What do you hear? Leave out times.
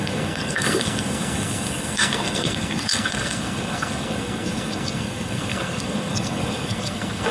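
Gentle water lapping at a concrete bank, a steady soft wash, with a few sharp clicks and taps as the feeder rod and reel are handled.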